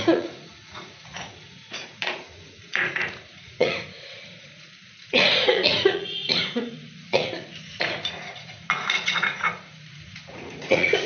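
Flat metal spatula scraping and knocking against a metal kadai as dry-cooked potatoes are stirred, in irregular strokes with short pauses between them.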